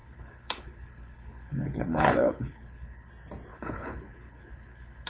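Two sharp plastic clicks, about half a second in and near the end, from prying a Droid Incredible's plastic housing and its clips apart with a plastic pry tool. Between them, brief bits of a man's voice.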